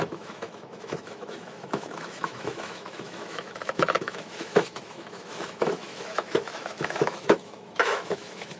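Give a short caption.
Cardboard box and packaging being handled while a handheld vacuum cleaner and its cord are unpacked: irregular rustles, scrapes and light knocks.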